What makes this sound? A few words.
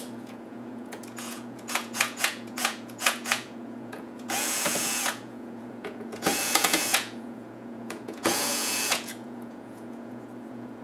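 cordless drill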